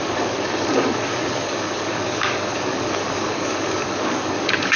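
Chicken curry sizzling steadily in an oiled kadai while a spatula stirs it, with a few clicks and scrapes of the spatula against the pan, the loudest near the end.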